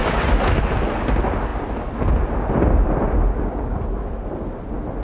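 Thunder: a loud clap dying away into a long, low rolling rumble that swells and fades.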